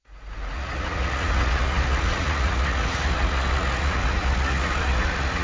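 Bus engine running with a steady low rumble, fading in over the first second.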